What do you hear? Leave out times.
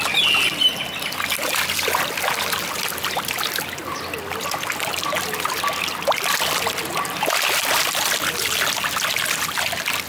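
A crowd of fish thrashing and splashing at the water's surface in a feeding frenzy.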